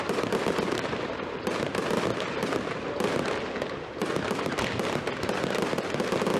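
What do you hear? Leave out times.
Zena consumer fireworks firing a dense, unbroken barrage of rapid bangs.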